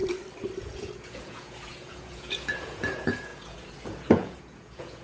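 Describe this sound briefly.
Soju poured from a green glass bottle into a glass pitcher, glugging in pulses with small clinks of glass.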